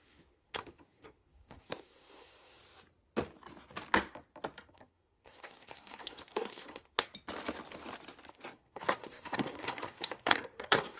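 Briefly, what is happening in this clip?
Boxes and a plastic storage drawer being handled: a run of irregular knocks and thuds.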